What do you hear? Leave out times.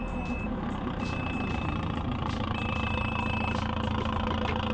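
Audi TT's turbocharged 1.8-litre four-cylinder (1.8T) engine accelerating.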